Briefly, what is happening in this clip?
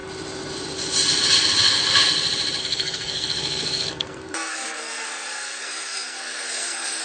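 Turning tool cutting the spinning monkey puzzle wood on a lathe.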